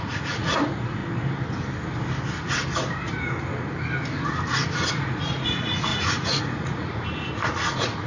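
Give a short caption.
Kitchen knife slicing raw boneless chicken breast into strips on a wooden cutting board: soft rubbing of the blade through the meat, with the edge knocking on the board now and then.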